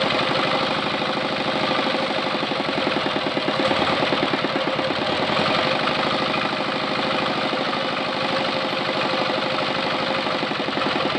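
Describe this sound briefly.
R180 single-cylinder diesel engine (8 hp) running at a fast, steady speed with an even rapid knock. It will not drop to idle: the idle speed is too high, which the mechanic sets out to cure by adjusting the flyweight governor ('kupu-kupu').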